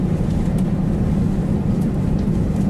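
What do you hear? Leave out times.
KiHa 40 diesel railcar's engine idling, a steady low rumble that holds the same pitch throughout.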